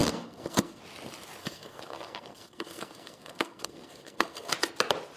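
Cardboard box being torn open along its perforated top: a louder rip right at the start, then a string of short crackles and clicks as the card is worked loose.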